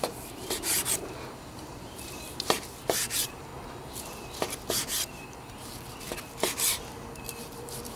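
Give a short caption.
A chef's knife slicing through a cooked steak on a cutting board.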